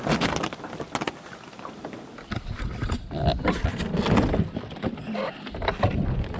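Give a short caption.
Small sailboat drifting in a near-calm: water lapping and splashing against the hull, with irregular knocks from the boat and rig.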